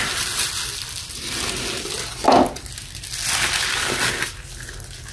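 Soft crinkling of plastic as gloved hands handle paint-pouring materials, with one short sharp sound about two and a half seconds in.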